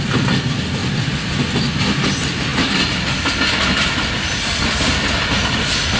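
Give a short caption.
A long freight train of bogie oil tank wagons rolling past close by, its wheels clattering steadily over the rail joints.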